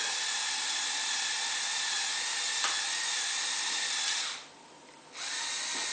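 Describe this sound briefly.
Small electric motors and gearing of a Lego Technic UNIC URW-094 mini spider crane model whining steadily as the boom swings round and telescopes out.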